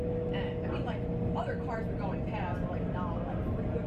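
Interior of a moving electric commuter train: steady running rumble of the wheels on the rails with a steady tone running through it, under passengers' indistinct conversation.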